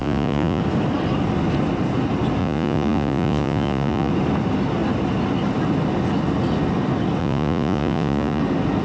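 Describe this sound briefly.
Boeing 737-800 cabin noise heard from a window seat during the climb after takeoff: a steady low rumble and rush from the CFM56-7B engines at climb thrust and air streaming past the fuselage.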